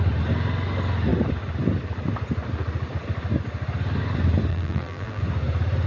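Honda CB200X motorcycle's single-cylinder engine running at road speed, heard from the moving bike.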